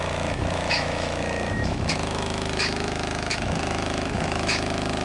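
A rap beat's deep bass notes played very loud through a single 15-inch Avatar STU subwoofer, powered by an Orion 3000-watt amplifier, with a buzzing rattle in the bass. Sharp percussion ticks recur roughly every second above it.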